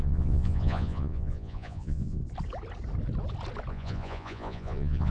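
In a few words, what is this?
wind and water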